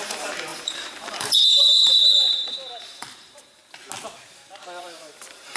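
A referee's whistle sounds in one long, steady blast of about a second and a half, starting faint and then sounding out loudly before it fades. A basketball bounces a few times on the hall floor.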